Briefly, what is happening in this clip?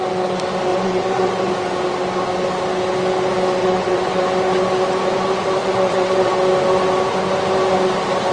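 Krone BiG X 530 self-propelled forage harvester chopping maize: a steady mechanical whine over a broad rushing noise. It grows gradually louder as the machine comes closer.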